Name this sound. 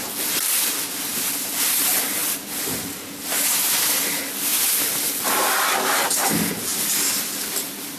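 hand handling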